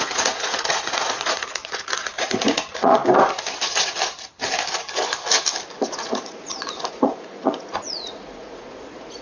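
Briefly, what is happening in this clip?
Hands dusting flour and handling the dough in a glass bowl, rustling and scraping.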